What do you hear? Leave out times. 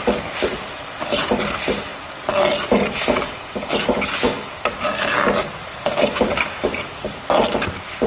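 Plastic spatula stirring frying vegetables in a clay pot, scraping the pot in quick repeated strokes over a low sizzle.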